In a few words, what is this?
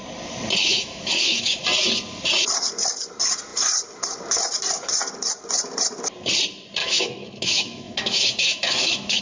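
spatula scraping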